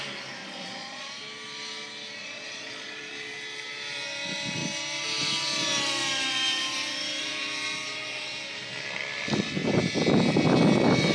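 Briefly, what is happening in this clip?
700-size radio-controlled helicopter flying overhead, its whine rising and falling in pitch as it manoeuvres.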